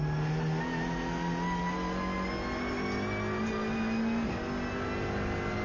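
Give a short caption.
Turbocharged Ford EcoBoost race-car engine heard from inside the cockpit under hard acceleration on track, the revs climbing in long pulls and falling away several times before building again.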